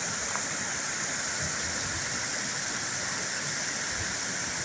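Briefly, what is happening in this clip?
A creek's cascade rushing and splashing down chutes between layered rock ledges, a steady continuous rush of falling water.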